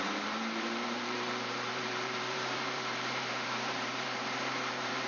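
Kobalt KM210 corded electric lawn mower's brushed motor spinning up to speed in the first moment, then running steadily at full speed with a whirring hum and an airy hiss. It runs well on its newly fitted 50-amp bridge rectifier and heat sink.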